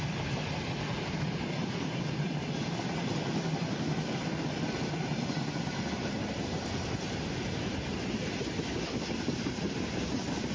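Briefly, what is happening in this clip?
Freight train of open wagons and loaded flatcars rolling past close by, its wheels clattering steadily over the rails.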